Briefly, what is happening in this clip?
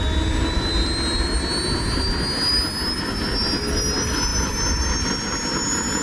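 Twin model turbine jet engines of an RC Dassault Falcon 20 running up on the ground.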